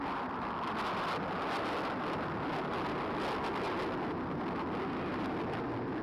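Jet roar of two F/A-18 Hornets' turbofan engines making a low, fast pass, loud throughout. Early on a whine drops steeply in pitch as the jets go by, and the roar carries on with a ragged crackle.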